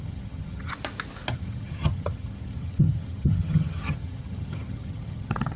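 Handling noise: a few light clicks, then a Samsung wireless speaker set down on a wooden desk with two or three dull thumps a little past the middle, and a quick run of small taps near the end.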